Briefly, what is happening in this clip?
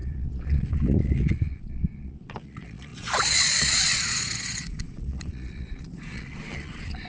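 Spotted mackerel being wound in on a spinning reel from a kayak, with rod, reel and hull handling noises.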